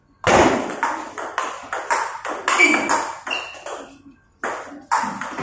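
Table tennis rally: the celluloid ball clicks off the paddles and the table in quick alternation, about three hits a second. There is a short pause past the middle, then a few more hits.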